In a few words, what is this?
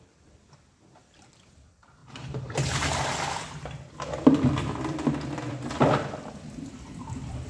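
kitchen tap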